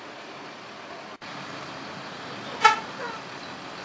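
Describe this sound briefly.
Buses idling in a tight jam.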